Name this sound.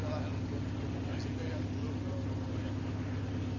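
engine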